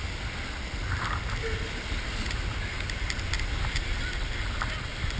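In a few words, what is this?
snowboard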